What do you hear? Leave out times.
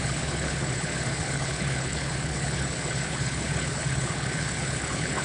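Kubota L1-285 tractor's diesel engine running steadily while hauling a heavy load of logs.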